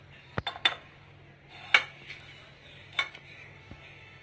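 A serrated kitchen knife and a slice of cake knocking against a ceramic serving dish and plate, about six short, sharp clinks spaced irregularly.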